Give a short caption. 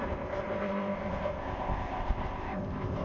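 Rally car engine heard from inside the cockpit, pulling hard through the gears.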